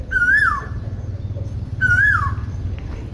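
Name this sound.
puppy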